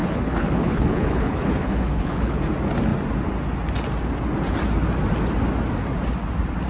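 Steady low rumble of road traffic under a concrete bridge, with short faint scrapes of footsteps on stones and mud scattered through it.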